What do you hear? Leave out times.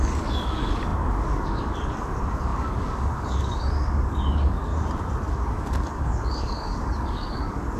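Birds chirping and calling in the background over a steady outdoor hiss.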